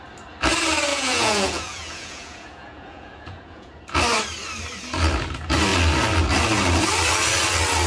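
Corded electric drill boring into a wall. A short burst about half a second in winds down. A longer run starts about three and a half seconds in, and the motor slows near the end.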